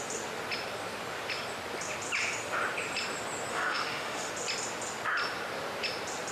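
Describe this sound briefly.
Birds calling: short, high chirps and ticks repeat all through.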